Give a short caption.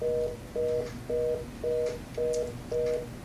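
Telephone fast-busy (reorder) tone heard from a payphone handset.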